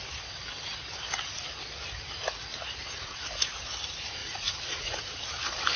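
A young macaque drinking from a paper juice carton: faint, scattered small clicks and sucking sounds from its mouth and the carton, the sharpest a little past the middle, over a low steady background rumble.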